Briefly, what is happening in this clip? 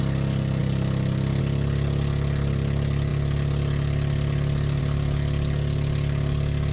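Motorised outrigger boat's engine running steadily under way.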